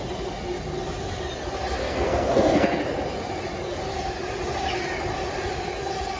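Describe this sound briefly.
A Freightliner Class 66 diesel locomotive.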